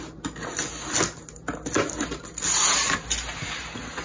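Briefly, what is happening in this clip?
Cardboard shipping box being cut open and unpacked: packing tape slit and torn, cardboard flaps handled, and tissue paper crinkling as the shoebox and sneakers are uncovered.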